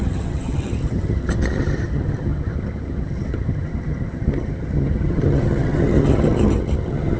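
Motor scooter riding in traffic, heard through a microphone buried in the helmet lining: a steady, muffled low rumble of engine and wind.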